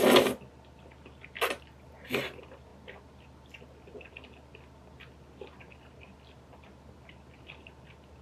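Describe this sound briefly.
A person slurping long noodle-shaped rice cakes in cream sauce.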